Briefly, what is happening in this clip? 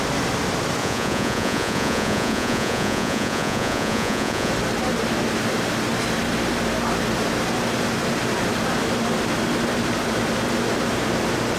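Steady, even hiss of kitchen background noise.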